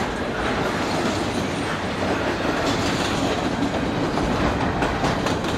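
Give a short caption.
Double-stack container freight train rolling past at close range: a steady rumble of steel wheels on rail with a running clickety-clack as wheelsets cross rail joints.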